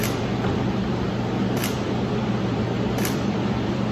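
Camera shutter clicking three times at a steady pace, about one and a half seconds apart, over a steady low room hum.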